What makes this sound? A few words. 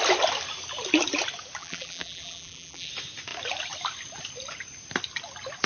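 water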